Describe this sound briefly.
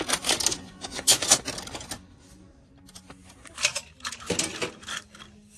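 Steel kitchen knives clattering against each other and a plastic bin as a hand sorts through them.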